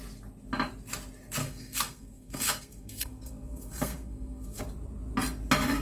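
Chef's knife chopping spring onions on a wooden cutting board: a series of sharp, uneven knife strikes against the wood, about two a second.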